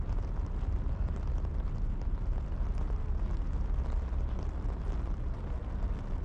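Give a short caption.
Wind buffeting an action camera's microphone: a steady low rumble that swells and eases, with a faint hiss above it.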